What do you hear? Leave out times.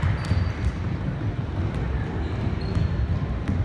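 Basketball game on a hardwood court: the ball bouncing and players running, with a few short high squeaks and background voices.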